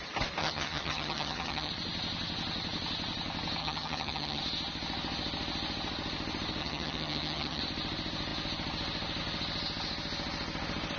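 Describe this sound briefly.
Single-cylinder stationary diesel engine being hand-cranked and catching.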